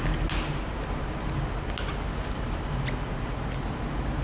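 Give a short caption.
Sharp plastic clicks as the Samsung ATIV S's back cover is pressed on around its edges and its clips snap into place.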